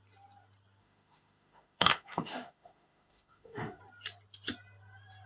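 Handling noise from crochet work and tools: a handful of short clicks and rustles, the loudest about two seconds in, with more between about four and five seconds.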